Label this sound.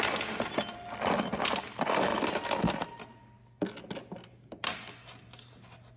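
metal fasteners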